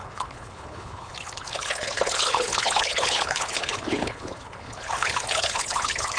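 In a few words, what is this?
water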